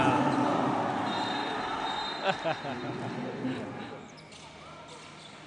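Basketball being bounced on a hardwood court, a few sharp knocks about halfway through, under a fading arena din. A commentator's excited call trails off at the start.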